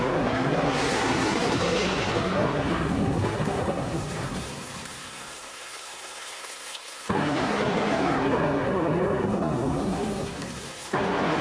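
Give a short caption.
Thunderstorm with steady heavy rain.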